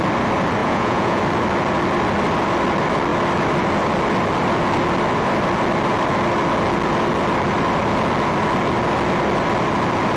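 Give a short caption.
Audi R8 V10 Plus's 5.2-litre V10 running flat-out at high revs in seventh gear near its top speed, heard from inside the cabin. The loud engine note holds an almost steady pitch throughout.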